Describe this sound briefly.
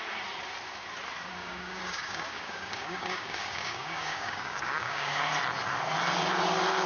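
Rally car engine revving hard, its pitch climbing and dropping again and again through gear changes as it runs at stage speed.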